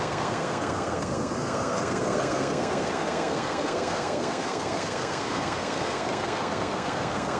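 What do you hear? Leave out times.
Steady noise of a vehicle travelling along a rough gravel forest road: tyres on gravel and wind, with little clear engine note.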